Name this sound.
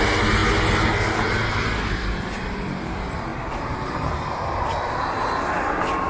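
vehicle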